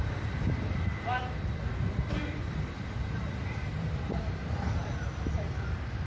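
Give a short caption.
A steady low rumble of outdoor background noise, with faint scattered voices.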